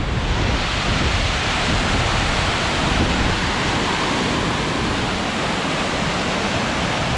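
Waterfall rushing steadily, a dense even roar, with wind gusting and buffeting the microphone in the low end.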